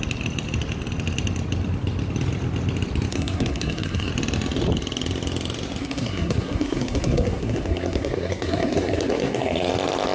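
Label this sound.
bicycle engine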